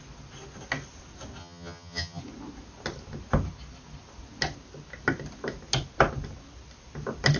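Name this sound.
wooden model parts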